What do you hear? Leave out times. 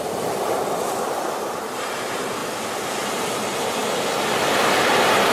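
Ocean surf: waves breaking and washing ashore.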